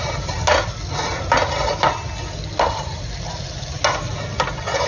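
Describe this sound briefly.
Tomato and egg frying in a nonstick pan over a steady low hum.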